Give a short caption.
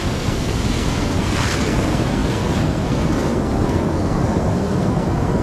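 Ocean surf washing up the beach, a steady rushing noise, with wind buffeting the microphone.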